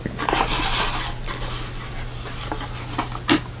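Hands handling a cardboard box and its contents, giving soft rustling and rubbing, then one sharp knock about three and a half seconds in.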